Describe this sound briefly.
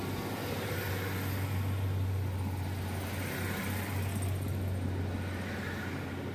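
Class 150 diesel multiple unit approaching along the platform and passing, its underfloor Cummins diesel engines giving a steady low drone that grows louder as it nears.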